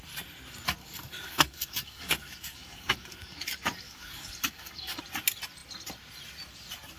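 Footsteps of a man in sandals on a stone rooftop: irregular sharp taps, about one every half second to second, over a low steady rumble.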